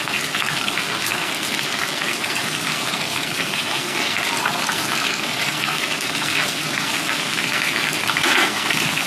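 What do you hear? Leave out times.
Battered razorfish pieces deep-frying in a pot of hot oil.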